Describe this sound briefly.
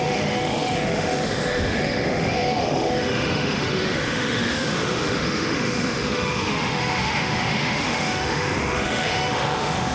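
Helicopter running: a steady, loud rotor and turbine noise with a constant whine.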